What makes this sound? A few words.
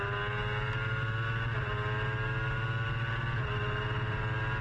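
motorcycle engine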